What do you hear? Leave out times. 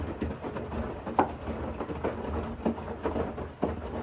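Bosch Series 6 i-dos front-loading washing machine in its wash phase: the drum turning and tumbling a wet load, with water sloshing and many small splashes and knocks against the door glass.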